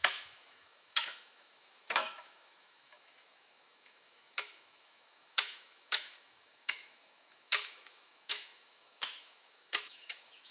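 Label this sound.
tool strikes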